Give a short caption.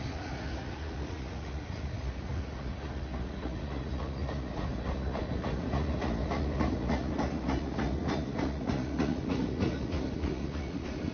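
Freight cars of a mixed train of boxcars, tank cars and covered hoppers rolling past: a steady low rumble of steel wheels on rail.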